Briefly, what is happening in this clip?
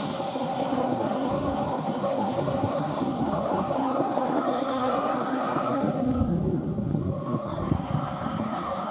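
Radio-control model jet's miniature turbine engine running as the plane taxis.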